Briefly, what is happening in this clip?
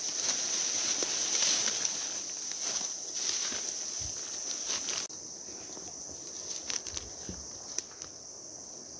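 A steady high insect chorus under footsteps crunching through leaf litter and brushing past ferns and undergrowth.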